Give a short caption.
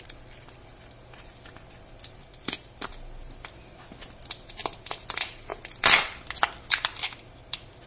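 Glitter-coated plastic Kinder Joy egg being handled and worked open: runs of quick, sharp clicks and crackles.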